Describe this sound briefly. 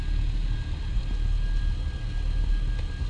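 Piper PA-44 Seminole's twin piston engines running at low taxi power, a steady low drone heard from inside the cockpit.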